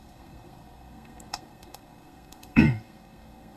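A few scattered, sharp computer-keyboard clicks over a steady background hum. About three quarters of the way in comes one short, louder voiced sound from the person at the computer, falling in pitch.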